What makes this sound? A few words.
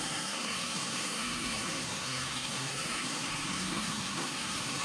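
hole saw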